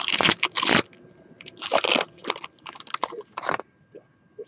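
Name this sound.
foil wrapper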